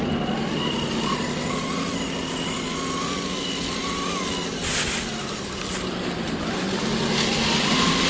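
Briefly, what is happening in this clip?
Brushless electric motor and gear drivetrain of an Axial SCX10 III 1/10-scale RC rock crawler whining as it crawls, the pitch rising and falling with the throttle.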